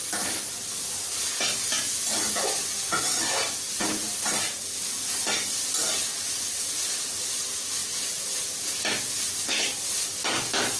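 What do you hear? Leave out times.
Chow mein noodles and vegetables sizzling in a wok on a gas stove while being stirred and tossed, with frequent short scrapes and knocks against the pan.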